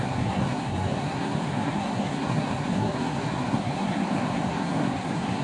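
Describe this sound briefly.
River rapids: a steady rush of whitewater pouring over rocks, even and unbroken.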